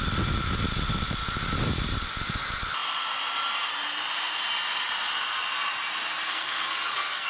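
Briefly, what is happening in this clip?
Large Bosch circular saw ripping lengthwise through a thick wooden keel timber, a steady whine over a rough rumble.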